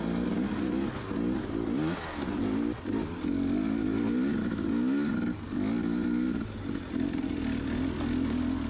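2019 KTM 250 XC two-stroke dirt bike engine revving up and falling back again and again, about once a second, as it is ridden under throttle through slow, technical terrain.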